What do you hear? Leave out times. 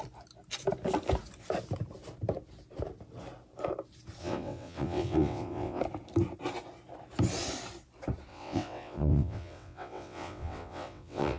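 Pokémon card booster packs and cards being handled: irregular scraping, tapping and rustling of card and wrapper.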